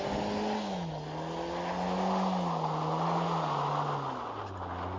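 Peugeot 405 Mi16x4's 16-valve four-cylinder engine revving as the four-wheel-drive car slides on snow, the revs rising and falling several times. Near the end the revs drop to a lower, steadier note as it eases off.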